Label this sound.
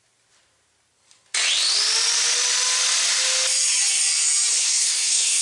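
grinder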